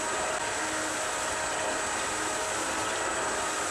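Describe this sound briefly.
Home-built electric jet-drive pump running in a test tank: its brushless motors whine over the rush of water churning through the pump and out of the outlet pipe.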